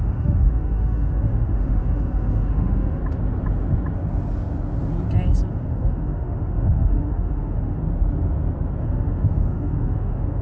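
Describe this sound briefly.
Steady low rumble of tyre and engine noise inside a car cabin, driving on a snow-covered highway.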